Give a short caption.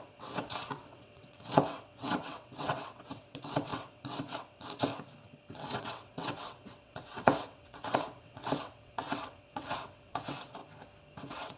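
Spyderco Native 5 folding knife slicing spring onions on a cutting board: a steady run of crisp chopping strokes, each cut ending in a tap on the board.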